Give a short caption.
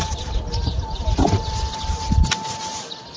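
Tools and metal parts of a rooftop RV air conditioner being handled.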